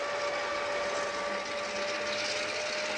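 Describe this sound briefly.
Ludmilla-type (class 231/232) diesel locomotive running past.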